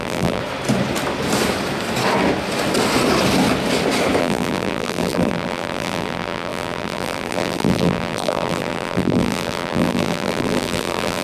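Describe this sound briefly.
Cardboard carton flaps and plastic wrapping rustling and crinkling as wall-fan parts are pulled out of the box, with a few sharp knocks.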